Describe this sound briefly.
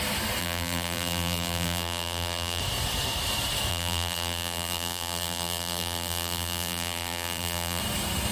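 Sawmill band saw running and cutting through a kauri log, a steady loud hiss with a high whine.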